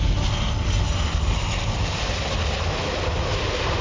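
Airbus A400M's four turboprop engines and propellers running steadily as the airlifter lands and rolls on an unpaved dirt runway.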